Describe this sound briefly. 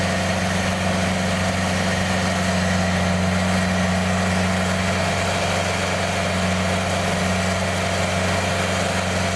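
Engine of a Cook's AC-36 hydraulic bandsaw mill running steadily, a constant low hum that grows slightly louder over the stretch.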